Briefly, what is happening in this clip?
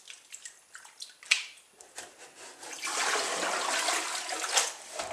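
Plastic washing-up bowl handled and tipped in a stainless steel sink, with a few knocks and splashes.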